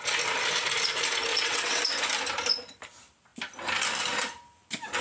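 Loud metal rattling and scraping of a car jack being moved into position under the front of the car: one long stretch of about two and a half seconds, then two shorter ones.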